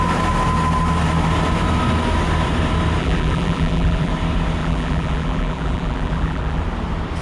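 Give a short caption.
A Great Western Railway diesel multiple unit running past along the platform, its underfloor diesel engines droning.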